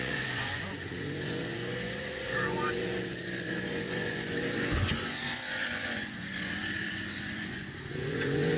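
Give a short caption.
ATV engine revving up and down over and over.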